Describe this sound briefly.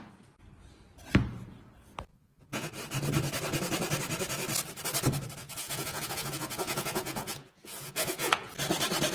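Hand-tool work on pine wood.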